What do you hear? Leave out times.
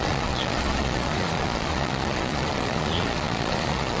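Steady rushing of a swollen river flowing fast down a concrete-lined channel, with white water over a small drop.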